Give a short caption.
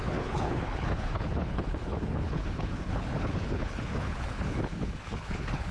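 Wind buffeting the microphone: a loud, uneven rumble with gusts.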